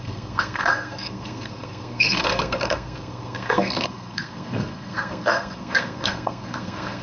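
Lever door handle rattling and the latch clicking sharply, followed by a run of short, soft taps about twice a second.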